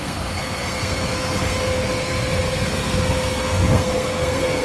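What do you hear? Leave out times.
Airbus A400M's four turboprop engines running with their eight-bladed propellers turning as it taxis.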